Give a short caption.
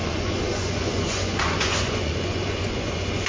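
Supermarket ambience: a steady low electrical hum from the refrigerated display cases.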